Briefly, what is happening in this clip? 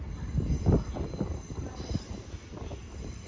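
A train moving over the rails, its wheels squealing in thin high tones over a low rumble, with irregular clunks.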